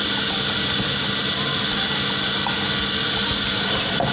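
Wooden spoon stirring a thin mixture of cornmeal, oats and milk in a glass measuring jug, with a few light taps of the spoon against the glass, over a steady background hum.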